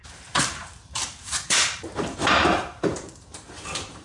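Plastic inner fender liner being worked back into a truck's front wheel well: a run of irregular knocks and scrapes, the loudest about two and a half seconds in.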